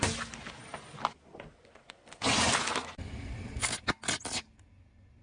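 A car tyre rolling over and crushing small objects, here toothpaste tubes and balloons: scattered crackles, a loud hiss-like burst about two and a half seconds in, then a low rumble under several sharp pops near the end.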